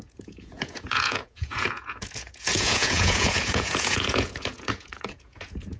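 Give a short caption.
Crinkling and rustling of a padded bubble mailer as it is cut open with scissors and handled to pull out its contents.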